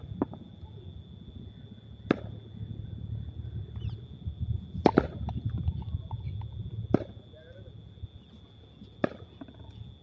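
Sharp knocks of a cricket ball striking the bat and the concrete practice pitch, one about every two seconds, two close together near the start. A steady high-pitched whine runs beneath them.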